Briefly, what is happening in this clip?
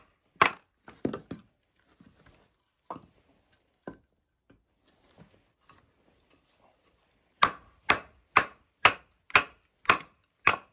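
Wooden baton striking the spine of a Busse Battle Mistress, a quarter-inch-thick fixed-blade knife, driving it down through a log to split it. Four quick strikes, a few scattered knocks.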